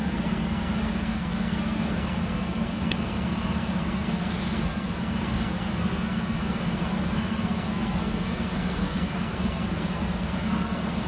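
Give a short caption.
Steady low drone of an idling engine, unchanging throughout.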